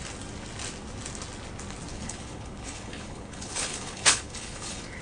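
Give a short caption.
Thin plastic wrapping crinkling in scattered little crackles as it is handled on a new wooden rolling pin.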